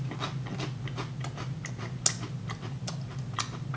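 Close-up chewing of a crisp wafer cracker: a run of small dry crunches, several a second, with a sharper crack about one and a half seconds in.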